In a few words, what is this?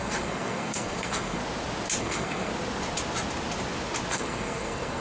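parrotlet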